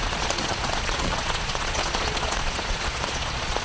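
Steady rain pattering: an even hiss full of fine drop ticks.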